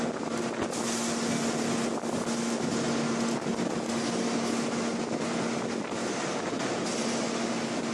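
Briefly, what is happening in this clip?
5000-ton hydraulic forging press running while it forges a white-hot steel billet.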